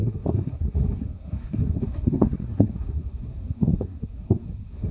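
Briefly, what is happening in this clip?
Strong gusting wind buffeting the microphone with a heavy, low rumbling roar.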